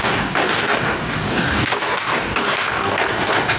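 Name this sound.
rain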